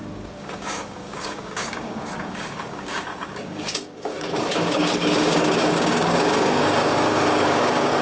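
A few clicks and knocks, then, about three and a half seconds in, a Honda push mower's four-stroke engine is pull-started and catches, settling into a steady run. It runs not too badly, but with an idle that is a little off, which the mechanic puts down to something partly clogging the carburetor's main jet.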